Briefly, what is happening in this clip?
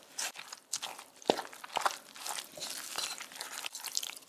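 Wooden spoon stirring and mashing crumbled firm tofu with flour and chopped vegetables in a glass bowl: an irregular run of wet crunching and squishing.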